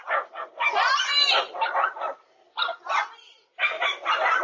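Dog barking excitedly in repeated bursts, with a brief lull in the middle.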